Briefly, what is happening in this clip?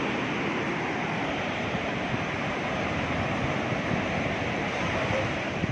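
Sea surf: waves breaking and washing over the sand in a steady rush.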